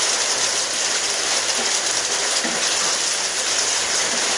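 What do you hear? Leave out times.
Half-inch hail falling steadily, a dense rattle of countless small impacts as hailstones strike the patio paving, a glass tabletop and metal chairs.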